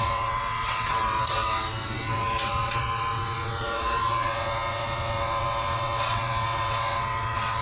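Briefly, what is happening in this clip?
Brio Beardscape cordless beard trimmer with a 6 mm guard buzzing steadily as it cuts through a short beard. Frequent short clicks break in as the blades meet the hair.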